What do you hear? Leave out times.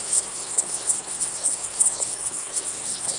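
Grasshoppers chirring: a dense, fast, high-pitched pulsing that runs on steadily.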